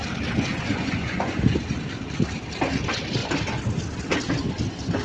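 Passenger train running, heard from an open coach door: a steady rushing noise with irregular sharp clacks of the wheels passing over rail joints and points.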